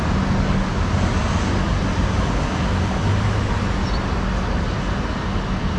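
Steady rumble of trams and road traffic, with a low hum underneath.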